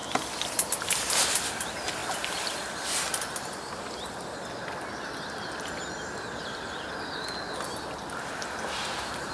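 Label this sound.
duck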